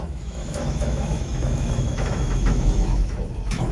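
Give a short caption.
Otis elevator's automatic sliding doors closing.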